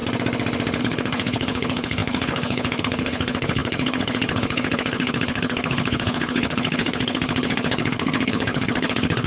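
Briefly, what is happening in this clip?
Engine of a motorized outrigger banca running steadily under way, a constant drone with rapid even firing.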